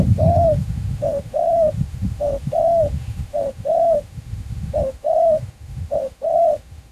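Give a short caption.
Spotted dove cooing.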